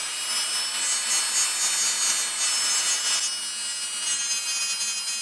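Mini rotary tool running at speed with a sanding disc, grinding down the soldered joint of a small brass photo-etched part: a steady high whine with the rasp of sanding. The whine shifts slightly lower about three and a half seconds in, and the sound cuts off suddenly near the end.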